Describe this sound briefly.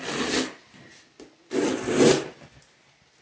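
Packing tape and cardboard on a large shipping box being cut and torn open.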